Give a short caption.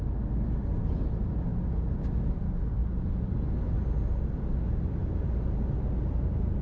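Car on the move: steady low rumble of engine and tyre road noise, with a few faint ticks.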